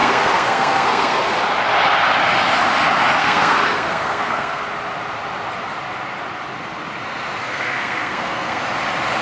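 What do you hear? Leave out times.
Motorway traffic heard from a bridge above the carriageway.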